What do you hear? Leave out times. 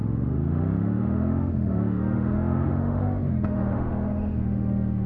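Yamaha MT-07 parallel-twin engine under a helmet-mounted mic, accelerating through the gears.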